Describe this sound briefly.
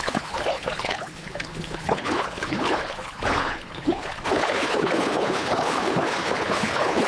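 Running water trickling and splashing, a steady rush with many brief splashes.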